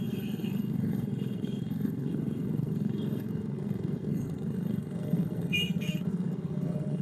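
Motorcycle engine and road noise while riding slowly through street traffic: a steady low drone. A brief high tone comes about five and a half seconds in.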